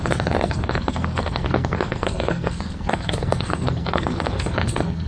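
Raindrops tapping on the tarp stretched overhead: irregular sharp taps, several a second, over a faint steady background hum.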